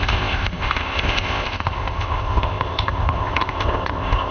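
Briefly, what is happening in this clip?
Onboard sound of a motorcycle being ridden on the road: engine running steadily under a heavy rush of wind noise on the microphone.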